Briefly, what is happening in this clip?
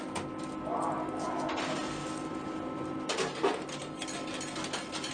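Coins clinking and clattering on the metal playfield of an arcade coin pusher machine as they are dropped in, a run of many sharp small metallic clicks, over a steady electrical hum.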